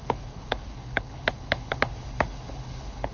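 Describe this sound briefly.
Stylus tip tapping and clicking on an iPad's glass screen during handwriting.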